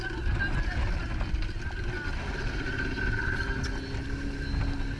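Motor of the tow boat running steadily as it pulls the banana boat, a constant drone over a low rumble of wind and rushing water.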